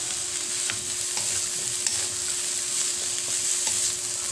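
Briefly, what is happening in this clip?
Vegetables and tofu sizzling in a pan as they are stirred.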